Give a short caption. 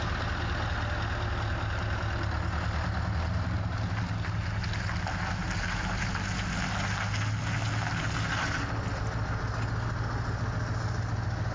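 Truck engine idling steadily.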